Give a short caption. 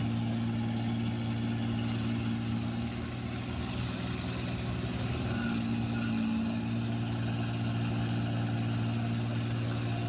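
New Holland 1545 combine harvester cutting rice, its diesel engine running loud and steady under the busy noise of the machine's workings.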